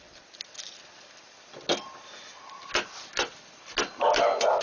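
Four sharp knocks of a kitchen knife on a chopping board, roughly a second apart, as garlic is cut roughly. Dogs start barking in the background near the end.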